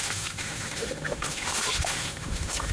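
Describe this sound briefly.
Shallow muddy runoff water splashing and sloshing around bare feet and hands as someone wades and gropes through it, with irregular splashes over a steady trickle.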